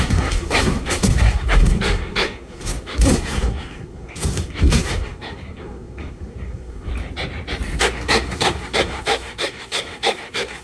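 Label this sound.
dog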